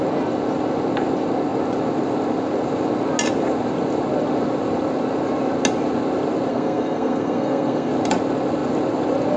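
Galunggong simmering and sizzling in adobo sauce in a wide pan, a steady sizzle with a hum under it, while a metal spatula clicks against the pan about four times as the sauce is spooned over the fish.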